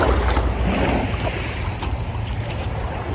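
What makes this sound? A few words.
waves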